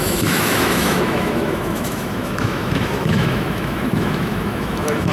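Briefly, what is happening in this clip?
Footballs being kicked and juggled on a grass pitch: short sharp thuds scattered irregularly, over background voices.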